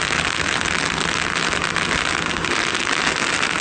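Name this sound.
rain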